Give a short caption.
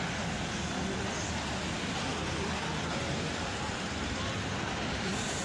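Steady outdoor city ambience: road traffic running continuously with no single event standing out.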